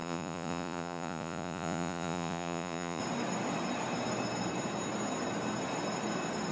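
Steady, dense city traffic noise: a fire truck's diesel engine idling at the station door while vehicles pass close by, including a van going past in front.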